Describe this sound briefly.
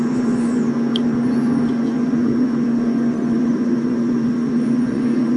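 Steady low electrical hum over faint room noise.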